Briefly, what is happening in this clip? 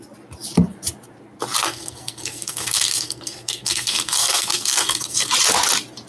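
A trading-card pack wrapper being torn open and crinkled.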